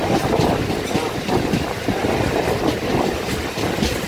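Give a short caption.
Chennai suburban electric local train (EMU) running along the line, heard from an open doorway. It makes a steady running rumble with many irregular clicks and knocks from the wheels on the rails.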